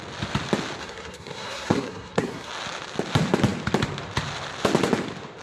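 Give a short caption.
Firework display.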